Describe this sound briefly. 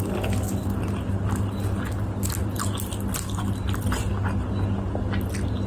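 Close-miked eating of fried quail: crisp bites and crunching with chewing and mouth clicks.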